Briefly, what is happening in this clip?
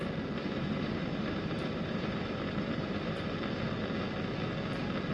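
Steady engine and road drone inside a semi truck's cab at highway speed.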